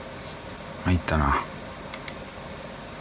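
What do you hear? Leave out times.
Computer mouse clicks.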